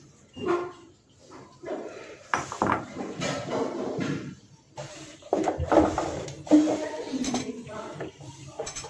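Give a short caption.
Irregular knocks, scrapes and clatter of a plastic food-chopper bowl, a plate and a spoon being handled as minced chicken mixture is scooped out of the chopper.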